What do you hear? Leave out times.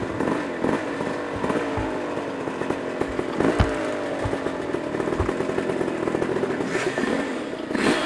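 Dirt bike engine running under load up a rocky trail, with scattered knocks and clatter over the rocks.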